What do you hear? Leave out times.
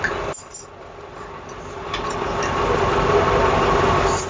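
Metal hand tools clinking and clicking as bolts are fitted and tightened on an engine's seal housing, in irregular short knocks over a steady hum.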